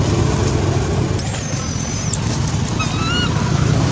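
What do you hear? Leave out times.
Repeated short, rising, squeaky animal calls over a steady low background rumble.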